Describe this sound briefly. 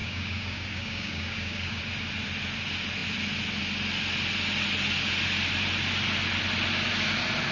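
Snow-clearing machinery: a tractor engine running under the hiss of a rotary brush sweeping snow off the road.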